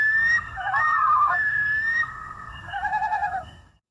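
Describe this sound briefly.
Common loons calling: long wailing notes that rise and step in pitch, overlapping with quavering tremolo calls.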